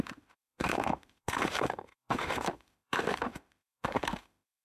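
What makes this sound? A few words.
footsteps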